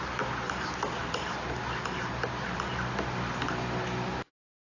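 A metal spoon stirring in a ceramic mug, clinking against the sides about two to three times a second. It cuts off suddenly about four and a half seconds in.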